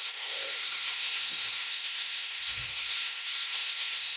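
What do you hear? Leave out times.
Pressure cooker venting steam.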